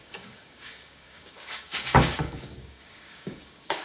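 Kitchen handling sounds: a loud knock or thud about two seconds in, typical of a cupboard door or packaging being handled, and a single sharp click near the end.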